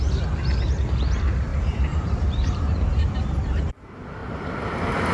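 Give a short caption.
Outdoor ambience.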